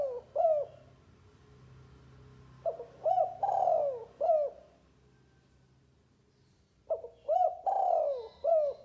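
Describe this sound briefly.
Male spotted dove cooing.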